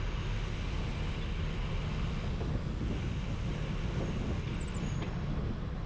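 Wind buffeting the microphone of an action camera on a moving bicycle, with tyre rumble on the road: a steady, heavy low rumble.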